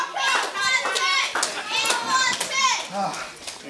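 Children in the crowd shouting and calling out over one another, high-pitched and continuous, with a few sharp smacks among them.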